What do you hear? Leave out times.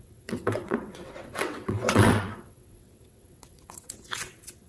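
Hands squishing glossy slime and peeling soft clay out of plastic moulds: a run of sticky clicks, pops and tearing noises.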